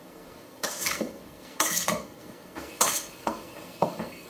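A metal spoon clinking and scraping against a stainless steel mixing bowl as chicken wings are stirred in it: a series of short, irregular clinks starting about a second in.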